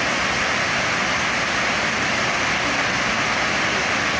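Steady rushing of a waterfall pouring down a rock face.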